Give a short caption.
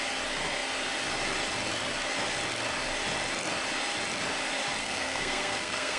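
Electric hand mixer switched on and running, its beaters whirring through thick cheesecake batter and eggs in a glass bowl.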